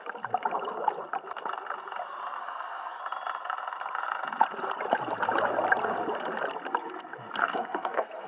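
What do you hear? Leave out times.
Scuba diver breathing on a regulator underwater.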